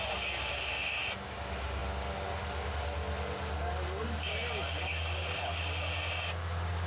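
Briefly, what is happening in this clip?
Approaching EMD SD70MAC diesel-electric locomotive: its 16-cylinder two-stroke diesel engine rumbles louder as it draws near.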